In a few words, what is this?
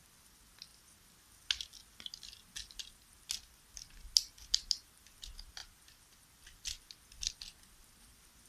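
cat playing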